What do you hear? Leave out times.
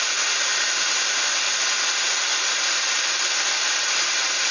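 DeWalt DWE7492 10-inch jobsite table saw running steadily, with the whine of its universal motor, while it cuts MDF blanks on a crosscut sled.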